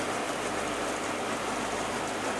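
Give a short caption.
Grain augers, among them a yellow J208-36, running under load as they carry grain from a truck's hopper up into silos: a steady, dense mechanical rattle with the hiss of moving grain.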